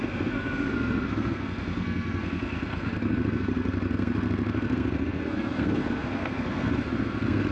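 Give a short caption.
Triumph Scrambler 1200 XC's 1200 cc parallel-twin engine running as the motorcycle rides along.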